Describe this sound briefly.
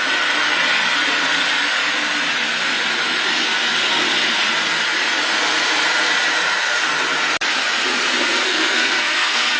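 Rivarossi HO-scale model steam locomotive running on its test track: a steady whirring of the electric motor and wheels on the rails, with an occasional click.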